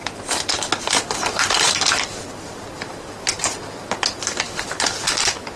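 Thin clear plastic bags crinkling as the oscilloscope probes packed inside them are handled, in irregular bursts with a short lull about halfway through.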